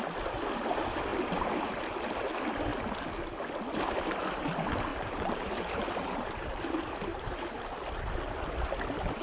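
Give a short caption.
Brook water running with a steady, even rushing noise.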